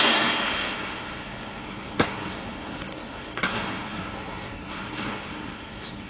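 Indoor tennis rally: sharp pops of the racket hitting the ball and of the ball bouncing, each ringing on with an echo in the large hall. The loudest strike comes at the very start, with smaller pops about one and a half, three, and four and a half seconds in.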